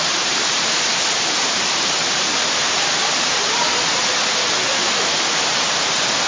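Waterfall pouring over a rock ledge into a plunge pool: a steady, even rush of falling water.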